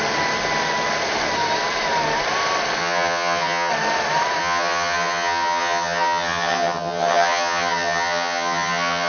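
Stihl MSA 220 C cordless chainsaw cutting through stacked 4x4 lumber. An electric motor whine sits over chain and chip noise, its pitch wavering as the load changes. About six and a half seconds in it dips briefly, then picks back up.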